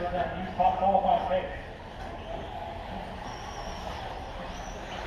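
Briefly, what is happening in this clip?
Indistinct voices of drivers and onlookers over radio-controlled short course trucks running on a dirt track.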